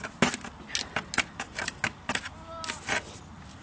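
Shovel scooping composted soil into a plastic bucket: a dozen or so short, irregular scrapes and knocks.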